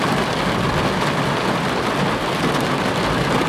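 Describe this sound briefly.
Steady rain falling: an even hiss that holds at one level, with no single drops or thunderclaps standing out.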